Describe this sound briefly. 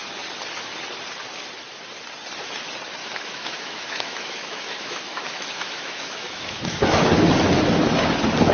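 Steady rain falling, with rolls of thunder.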